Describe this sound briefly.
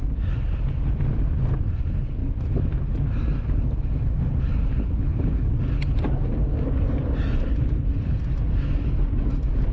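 Steady wind rumble on a GoPro action camera's microphone as a mountain bike is ridden, with frequent short clicks and rattles from the bike over rough ground.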